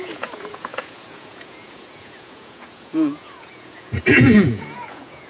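An insect chirping in short, evenly spaced high pulses, about two a second. A person's brief voice sound breaks in about three seconds in, and a louder one, the loudest thing here, comes a second later.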